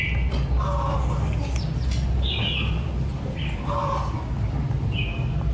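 Short, high chirping calls, about six of them, spaced a second or so apart over a low steady hum.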